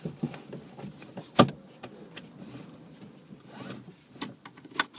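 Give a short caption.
A driver climbing into a small car: a string of clunks and knocks from the door and seat.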